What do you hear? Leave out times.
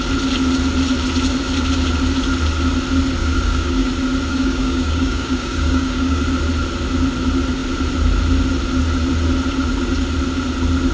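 Heavy rain pouring down steadily in a violent storm, with a steady hum underneath.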